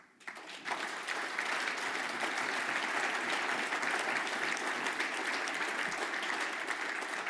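Audience applauding, a steady dense patter of many hands clapping that starts about half a second in.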